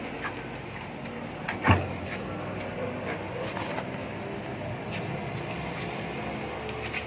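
Wooden hive box being handled: one sharp knock about two seconds in and a few faint clicks over a steady low hum.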